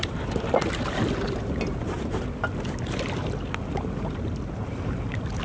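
Steady low outdoor rumble, with wind on the microphone, broken by a few sharp clicks and taps from handling a bamboo fishing rod and line; the loudest click comes about half a second in.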